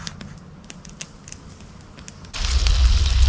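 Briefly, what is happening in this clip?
Sliced green peppers and shallots sizzling in olive oil in a pan over a campfire.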